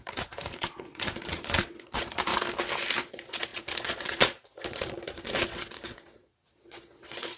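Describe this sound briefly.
Metallised anti-static bag crinkling and crackling as it is handled and opened to get a motherboard out: a dense, irregular run of small crackles.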